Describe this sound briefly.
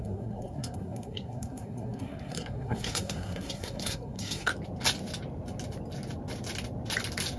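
A cat crunching dry kibble from a bowl: irregular crisp crunches and clicks as it chews, over a steady low background hum.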